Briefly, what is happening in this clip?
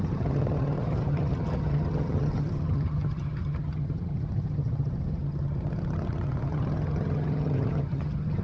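Harley-Davidson Milwaukee-Eight V-twin exhaust note through 4.5-inch Magnaflow Hitman slip-on mufflers, accelerating on the road.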